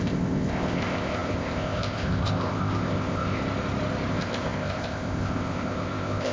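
Diesel engine of a Nippon Sharyo DH408 crawler pile driver running steadily, with a low, even hum.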